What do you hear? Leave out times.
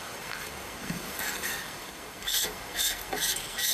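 Steel throttle cable sliding and scraping through the throttle twist-grip housing as it is pulled through by hand.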